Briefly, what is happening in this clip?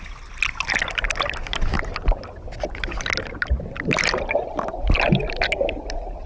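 River water splashing and air bubbles gurgling around an action camera as it goes from the surface to underwater, with many irregular sharp crackles.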